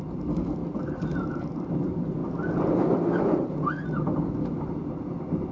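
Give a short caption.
Running noise inside a State Railway of Thailand sleeper express carriage: a steady rumble of the wheels on the rails.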